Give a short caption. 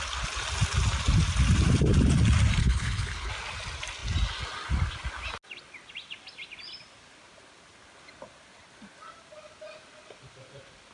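Water trickling and splashing down small rock cascades, with low rumbling on the microphone.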